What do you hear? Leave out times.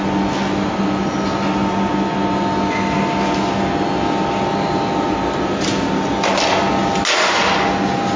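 Drip coffee bag packaging machine running with a steady hum and a few fixed tones.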